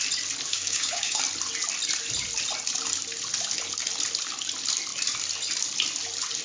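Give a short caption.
Small homemade decorative waterfall: a thin stream of water falling and splashing steadily into a shallow basin, a constant hiss.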